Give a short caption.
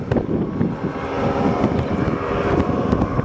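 Wind buffeting the microphone over the steady drone of a powered parachute's engine in flight.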